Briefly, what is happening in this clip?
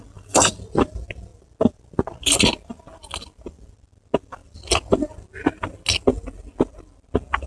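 Close-miked mouth sounds of a person eating chowmein noodles: wet chewing and lip smacks in an irregular run of clicks, with a few louder slurps as noodle strands are drawn into the mouth.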